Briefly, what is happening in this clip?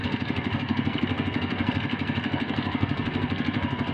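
Large belt-driven band sawmill running steadily with its drive engine as the blade cuts through a tree log, an even mechanical hum with no pauses.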